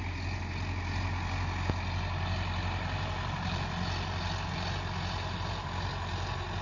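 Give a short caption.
Tractor diesel engine running steadily while the tractor drives a rotary tiller across the field.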